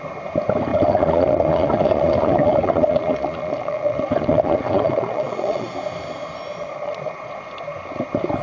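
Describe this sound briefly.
Scuba regulator breathing underwater.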